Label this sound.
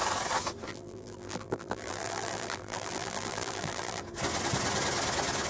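hand rubbing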